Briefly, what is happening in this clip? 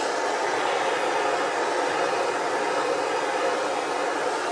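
Gas blowtorch flame hissing steadily while it heats the bottom of an upside-down motorcycle fork, so that the threaded chrome stanchion can be unscrewed.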